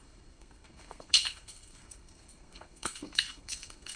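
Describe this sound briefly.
Close-miked eating: a person chewing chicken adobo on the bone.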